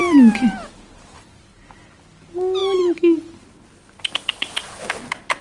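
Young Sphynx kitten meowing twice: a long meow that falls in pitch, then a shorter, steadier one about two and a half seconds in. Near the end comes a run of scratchy rustles and sharp clicks on the quilted satin bedspread.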